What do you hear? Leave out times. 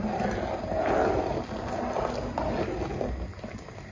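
Water pouring from a jug into a pot of hot tomato paste and crushed wheat, splashing steadily, with a few sharp clicks along the way.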